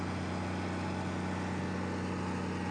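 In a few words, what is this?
truck engine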